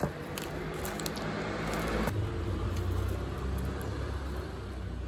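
A vehicle engine running, a low steady hum that gets louder about two seconds in. At the start a snack wrapper rustles, with one sharp click.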